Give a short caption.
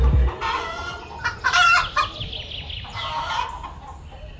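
Cows mooing, four long calls that rise and fall in pitch, with chickens clucking and small birds chirping in between.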